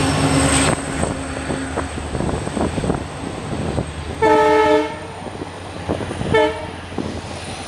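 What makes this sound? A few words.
diesel locomotive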